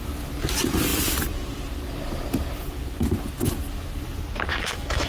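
Handling noise as a sneaker is turned over on its cardboard shoebox: a brief rustle about a second in, two soft knocks past the middle, and sharper clicks near the end, the loudest.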